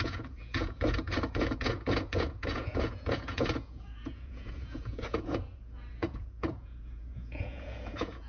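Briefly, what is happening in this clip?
Clicking and scraping of a soap dispenser's mounting nut and fittings being worked by hand under a sink.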